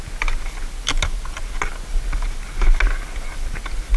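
Scattered sharp clicks and knocks over a steady low rumble: handling noise from a worn GoPro being jostled during a rope tug-of-war.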